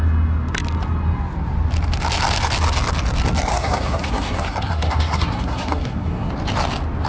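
Outdoor ambience: a steady low rumble under scraping and crunching noises with scattered clicks, and a faint tone falling in pitch over the first two seconds.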